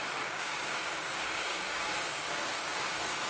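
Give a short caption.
Friction stir welding machine running steadily as its spinning tool traverses an aluminium plate seam: an even, unbroken hiss with no distinct tones or knocks.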